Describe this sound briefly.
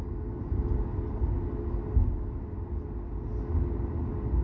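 Cabin noise of a Boeing 737-8200 taxiing: a steady, loud low rumble from the wheels and the CFM LEAP-1B engines at low thrust, with a steady engine hum over it.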